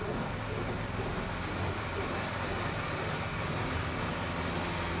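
Milking machine running in a milking parlour: a steady hum with an even rushing noise from the vacuum system.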